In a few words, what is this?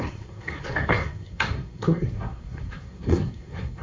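footsteps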